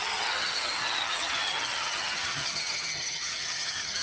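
4-inch angle grinder cutting through a rusted, rounded-off toilet floor-bolt nut, with a loud high hiss and a whine that falls steadily in pitch over about three seconds.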